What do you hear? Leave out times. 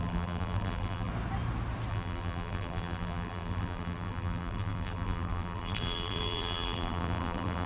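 City street traffic ambience: a steady rumble of passing cars and motorbikes.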